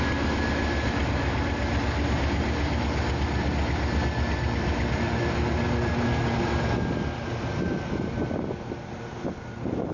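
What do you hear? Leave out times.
GE C44-9W diesel locomotive idling up close.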